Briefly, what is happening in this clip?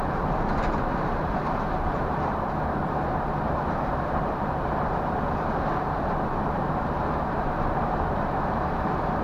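Scania bus's diesel engine running steadily at highway cruising speed, a low even hum mixed with tyre and road noise, heard from inside the driver's cab.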